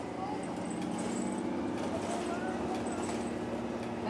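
Cabin sound of a TTC CLRV streetcar under way, a steady low hum from the moving car, with passengers' voices talking in the background.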